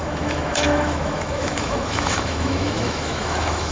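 Bicycle being handled and mounted: a sharp metallic clank about a second in, over a steady low rumble.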